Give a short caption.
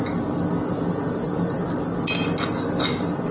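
Metal spoon clinking and scraping against a ceramic plate while scooping rice.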